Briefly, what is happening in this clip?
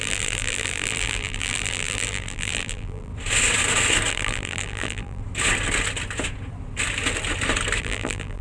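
Aluminium foil crinkling and crackling as it is pressed and crimped over the rim of a round cake pan, with a steady low hum underneath. The pan is being covered before steaming so that condensed water does not drip onto the cake.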